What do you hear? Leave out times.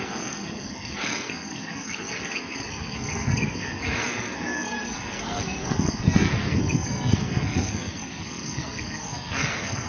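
Insects chirping in a rapid, even pulse.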